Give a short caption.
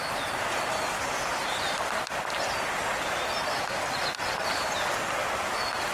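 Outdoor ambience: a steady hiss with faint, scattered small-bird chirps and a few soft clicks.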